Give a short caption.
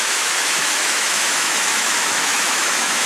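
Mountain stream tumbling down a rocky gully in small waterfalls: a steady rush of falling water.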